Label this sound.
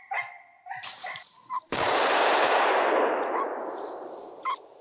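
dog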